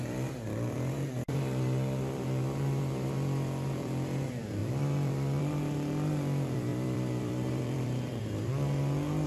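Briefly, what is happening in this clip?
Two-stroke chainsaw running hard as it cuts through a large tree trunk, its engine pitch rising and falling over and over as the load changes.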